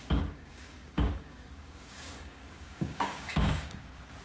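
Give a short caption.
A handful of dull thumps and knocks in a small room.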